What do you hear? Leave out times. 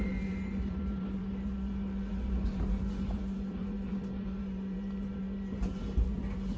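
Cabin noise of a Sinara-6254 trolleybus on the move: a steady electrical hum over low rumble.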